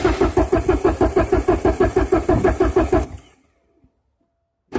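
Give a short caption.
Porsche 944 four-cylinder engine being cranked hard by its starter after 20 years sitting, with an even rhythmic chug. The cranking comes in repeated bursts with short silent pauses between them.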